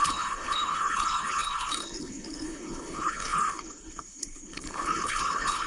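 Spinning fishing reel whirring in stretches as a hooked, hard-fighting river fish is played and reeled in: one long run at the start, a short one in the middle, and another from about four and a half seconds in.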